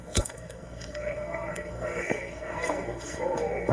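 A single sharp knock about half a second in, then a young child's quiet babbling that grows louder.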